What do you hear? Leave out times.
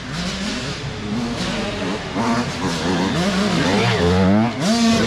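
Several youth dirt bike engines revving up and down, overlapping, as riders pass one after another, their pitch rising and falling with throttle and gear changes.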